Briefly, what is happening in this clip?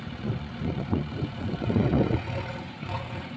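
JCB 3DX backhoe loader's diesel engine running steadily.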